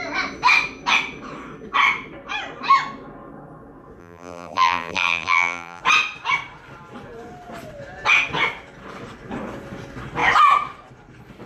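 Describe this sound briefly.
A dog barking: about a dozen short barks in groups of two to four.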